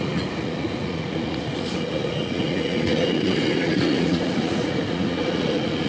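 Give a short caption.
GO Transit bilevel passenger coaches, pushed by an F59PH diesel locomotive, rolling past at speed.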